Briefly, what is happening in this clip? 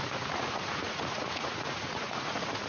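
Steady rain falling.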